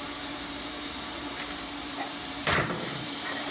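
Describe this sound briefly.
TIG welder and DC arc on 16-gauge 304 stainless, a steady hum and hiss.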